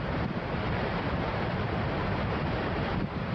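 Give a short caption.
Steady rushing noise of wind buffeting the camera's microphone, mixed with the roar of the Vøringsfossen waterfall.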